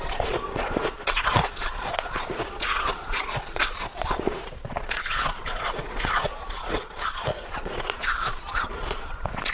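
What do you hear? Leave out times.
Close-miked crunching and chewing of shaved ice: a dense run of quick, irregular crunches as mouthfuls of soft frozen ice are bitten and chewed.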